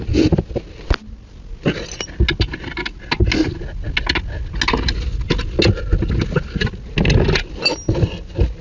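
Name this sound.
hand tools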